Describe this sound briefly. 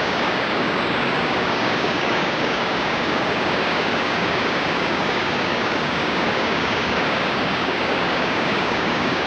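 Steady hiss of static from a blank stretch of analog videotape: an even noise with no other sound in it.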